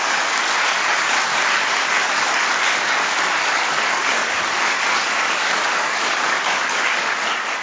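Audience applauding: a steady round of clapping that fades out near the end.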